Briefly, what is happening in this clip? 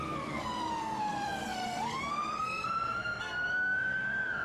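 UK fire engine sirens.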